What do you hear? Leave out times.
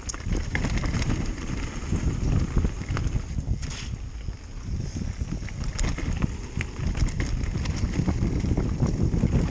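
Wind buffeting the microphone of a camera riding on a mountain bike, over the rolling crunch of knobbly tyres on loose gravel and slate, with many small clicks and rattles from stones and the bike.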